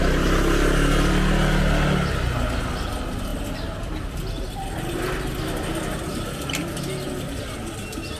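A motor vehicle passing close by, its low engine rumble building to a peak about a second in and fading over the next second, followed by quieter street noise with voices.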